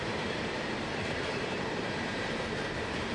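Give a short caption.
Norfolk Southern coal train of Top Gon coal hoppers rolling steadily past, the steel wheels running on the rails in a continuous, even noise.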